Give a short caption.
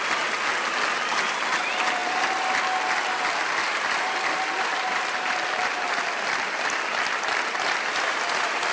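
An audience applauding steadily, with a dense, continuous clapping.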